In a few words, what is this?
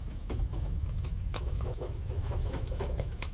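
coconut shells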